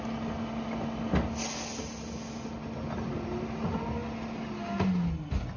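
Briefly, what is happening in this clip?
McNeilus rear-loader garbage truck collecting recycling. Plastic carts are tipped into the hopper with clattering knocks over the diesel idle.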